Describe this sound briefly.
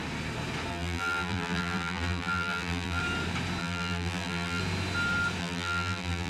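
Heavy construction machine's reversing alarm beeping steadily over the running diesel engines of a wheel loader and dump truck.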